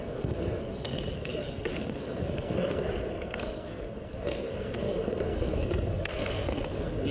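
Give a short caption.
Skateboards rolling on a mini ramp, with repeated knocks and clacks of board pops, landings and coping hits, over indistinct voices of onlookers.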